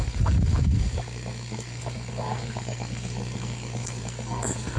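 Small water plinks and trickles in a turtle tank, with a low rumble about a second in and a couple of sharp clicks near the end, over a steady low hum.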